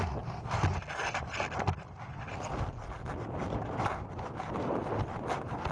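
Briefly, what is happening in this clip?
Irregular knocking, scraping and rattling with no break, from a camera payload swinging and twisting on a balloon tether line.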